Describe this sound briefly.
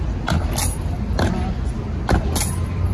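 Goose-stepping honour guards' boots stamping on granite paving in unison.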